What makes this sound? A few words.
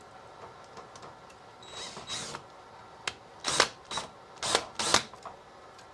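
cordless drill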